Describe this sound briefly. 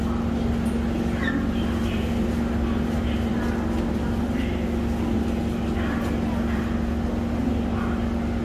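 Inside a Kawasaki Heavy Industries C151 metro car standing at a platform: a steady hum and low rumble from the stationary train under passenger voices.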